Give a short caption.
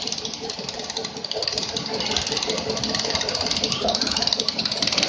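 High-speed cutting machine running.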